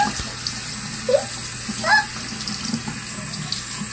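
Bathroom tap running steadily into a sink, with a few short high rising sounds over it.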